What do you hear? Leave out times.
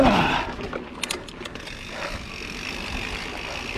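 Mountain bike ridden along a dirt singletrack: a steady rush of wind on the microphone and tyre noise on dirt, with clicks and rattles from the bike.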